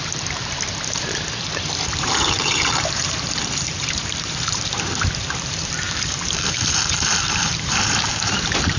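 A thin jet of water from a small irrigation hose trickling and splashing into a muddy puddle, steadily.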